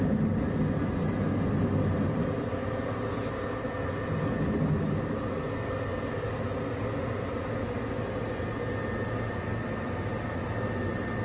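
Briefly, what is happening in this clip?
Steady machine hum with several held tones.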